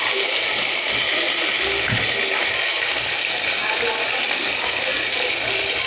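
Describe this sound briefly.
Flour-dredged tilapia fillets deep-frying in hot oil in a pot: a steady sizzle with small pops here and there.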